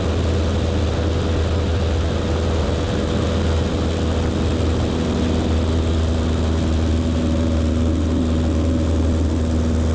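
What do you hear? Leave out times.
Cessna 140A's piston engine and propeller running steadily in flight: a loud, even drone with a low hum.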